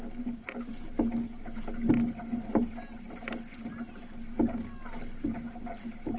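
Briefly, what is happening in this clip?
Outrigger canoe under paddle.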